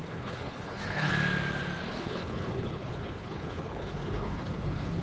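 City street traffic: vehicle engines running steadily, with a louder vehicle passing close by about a second in.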